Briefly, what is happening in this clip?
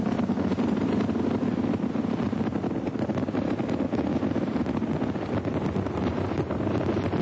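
Steady, loud rushing noise of the command module's reentry through the atmosphere, laid over the film of the glowing window.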